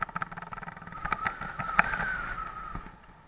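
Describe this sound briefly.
Downhill mountain bike riding over loose gravel: tyres crunching and the bike rattling and knocking over bumps, with a steady high whirr underneath.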